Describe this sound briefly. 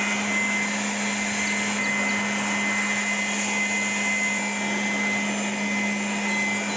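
Handheld electric air blower running steadily, blowing into a freezer to melt and loosen built-up frost: a loud even rush of air over a low motor hum with a thin high whine.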